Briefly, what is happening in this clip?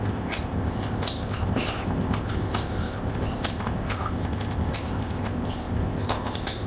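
Close-up eating sounds: a metal spoon clinking and scraping on a brass tray of rice, with chewing, as many irregular sharp clicks over a steady low hum.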